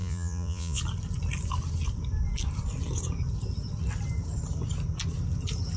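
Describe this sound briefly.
Close-miked eating sounds: a man mixing rice and curry by hand on a banana leaf and chewing with his mouth, with frequent small clicks and crunches. Birds chirp now and then over a steady low background hum.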